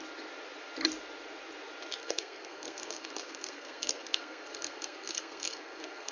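Hand socket ratchet clicking in short quick runs as it turns the nut on a motorcycle turn-signal stalk, starting about a second in.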